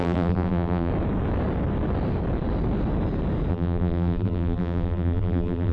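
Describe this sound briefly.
Suzuki Hayabusa's inline-four engine pulling hard, its pitch rising in several sweeps through the gears.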